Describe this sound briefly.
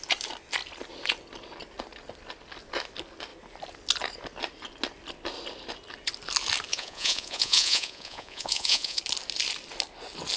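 A person crunching and chewing the crisp deep-fried skin of crispy pata (pork knuckle): a dense, continuous run of crackling bites.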